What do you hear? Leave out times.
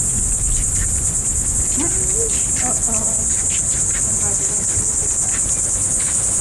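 A steady, high-pitched chorus of insects buzzing in the scrub, with a low rumble of wind on the microphone underneath.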